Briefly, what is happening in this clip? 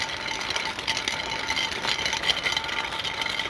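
Small yellow plastic DC gear motor running steadily, a high whine with a fine gear rattle, driving a toy road roller whose drink-can roller rolls over concrete.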